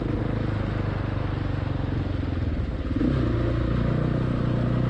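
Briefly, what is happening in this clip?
690 enduro motorcycle's single-cylinder engine running on a trail ride. The rider eases off and opens the throttle again several times, the engine note dropping and rising.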